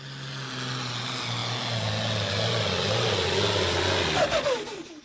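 Pulling tractor's diesel engine running hard and growing steadily louder as it approaches. Near the end the pitch falls as it passes close, then the sound stops abruptly.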